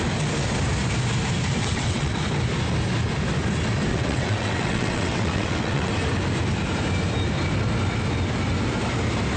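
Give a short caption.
Norfolk Southern diesel-hauled double-stack intermodal freight train approaching, its rumble growing.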